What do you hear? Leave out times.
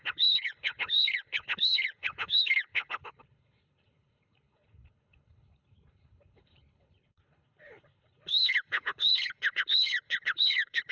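Female grey francolin (teetar) calling.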